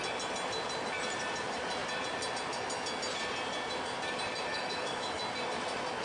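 Vintage passenger coaches rolling slowly along the track: a steady rumble and clatter of steel wheels on the rails, with faint high-pitched tones coming and going over it.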